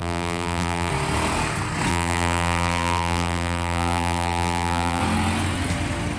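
The 200cc engine of an Apollo Commander 200 ATV running. It grows louder about one and a half seconds in as the quad pulls away under throttle, then eases a little as it rides off.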